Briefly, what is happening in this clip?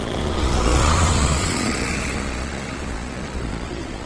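City street traffic noise.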